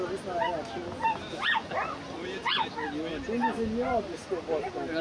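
A dog barking in short, high yips, the two loudest about a second in and a second later.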